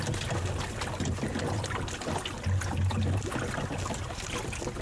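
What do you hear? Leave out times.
Water rushing and lapping along the wooden hull of a small open sailing dinghy under way.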